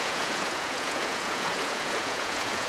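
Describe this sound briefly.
Rain-swollen creek in flash flood, its brown water rushing fast and churning in an even, loud, unbroken wash.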